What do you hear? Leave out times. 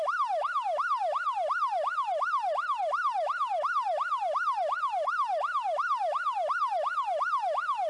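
Police siren in fast yelp mode.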